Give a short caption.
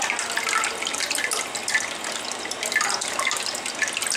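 A thin stream of water trickling into a shallow ceramic basin of water: a steady patter of small splashes and drips.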